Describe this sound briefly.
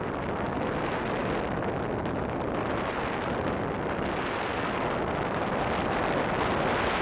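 Airflow rushing over the onboard camera of an FPV Raptor model plane in flight, mixed with its electric pusher motor and propeller.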